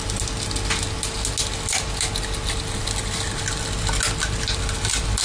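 Black adhesive tape being slowly peeled by hand off a tablet's circuit board and ribbon connectors: small irregular clicks and crackles, bunched about one and a half seconds in and again near the end, over a faint steady hum.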